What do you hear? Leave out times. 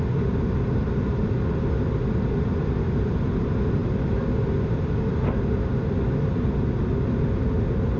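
Steady cabin noise of an Airbus A220 in flight: an even, unbroken rumble of airflow and its Pratt & Whitney PW1500G geared turbofan engines, with a faint steady hum.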